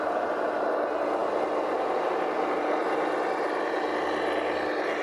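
Radio-controlled scale trucks crawling and driving past, their motors and drivetrains running with a steady mechanical hum.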